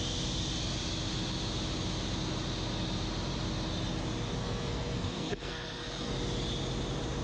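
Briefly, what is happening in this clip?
Loud, steady machinery noise and a strong hiss of compressed air as the Mitsui B&W 6S60MC-C two-stroke crosshead main engine is turned over on starting air with its indicator cocks open, blowing the cylinders through to check for water, oil or fuel before starting.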